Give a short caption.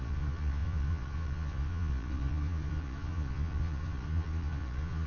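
A vehicle's engine running with a steady low rumble, without a break and without rising or falling.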